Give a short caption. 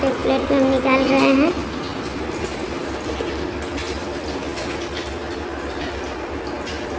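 Eggplant pieces sizzling in hot mustard oil in a steel kadhai, with occasional clicks of a slotted metal spatula against the pan.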